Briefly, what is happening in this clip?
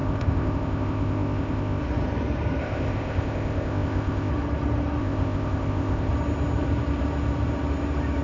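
Steady engine and road noise inside a moving vehicle's cabin: a constant low rumble with a steady hum, unchanging throughout.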